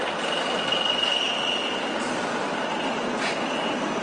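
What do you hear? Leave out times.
Fried instant-noodle production line running: a steady mechanical noise with a high squeal that comes and goes, and a few sharp clacks.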